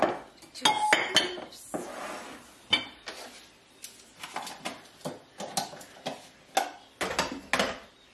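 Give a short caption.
Kitchen ware and utensils being handled while a pot of coffee is set up.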